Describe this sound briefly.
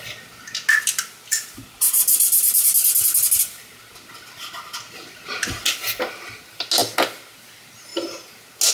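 Pen nib scratching on paper as a drawing is shaded.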